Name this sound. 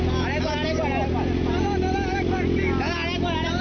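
motorcycle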